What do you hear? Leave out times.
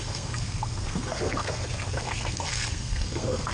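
Kayak paddle strokes from an inflatable kayak: the paddle blades dip and splash in pond water at irregular intervals, with drips between strokes, over a steady low rumble.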